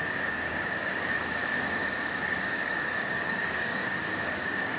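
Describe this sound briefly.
Extrusion lamination plant running: a steady machinery noise with a constant high-pitched whine and a low hum underneath, unchanging throughout.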